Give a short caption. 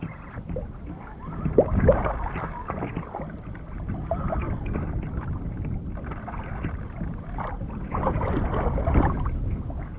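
Sea water sloshing and slapping against a plastic kayak hull in a swell, with wind on the microphone.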